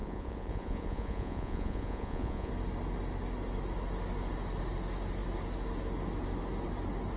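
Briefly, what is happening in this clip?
Steady low rumble of a semi truck's diesel engine, heard from inside the cab while the rig creeps along.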